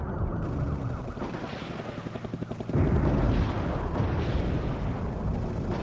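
Military helicopter rotor and turbine noise, a fast steady blade chop under a dense roar. It changes abruptly about half a second in and again about two and a half seconds in as the shots change.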